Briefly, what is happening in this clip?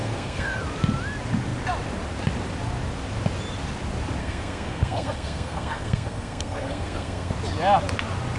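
Beach volleyball game.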